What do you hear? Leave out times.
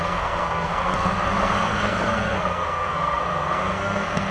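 Quadcopter drone's motors and propellers whirring, their pitch wavering up and down.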